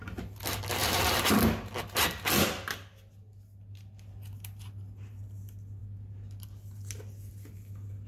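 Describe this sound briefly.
Tail-light retaining screws being driven back in with a screwdriving tool: two bursts of rough scraping and whirring, each ending in a few sharp knocks, over a steady low hum.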